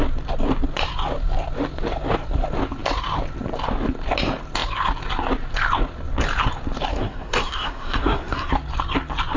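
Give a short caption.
Mouth chewing and crunching a mouthful of powdery freezer frost, picked up close by a clip-on microphone: a dense, irregular run of small sharp crackles.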